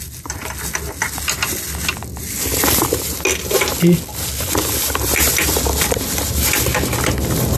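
Irregular light metallic clicks and taps as a hand works the locking pins and bolts of the sprocket holding tool on a diesel injection pump, with the rustle of a plastic bag worn over the hand.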